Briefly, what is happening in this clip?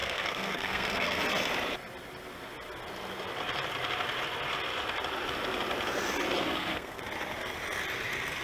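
OO gauge model trains running close by on the layout's track, led by a Lima Class 43 InterCity 125: a steady rattle and hum of wheels and motor.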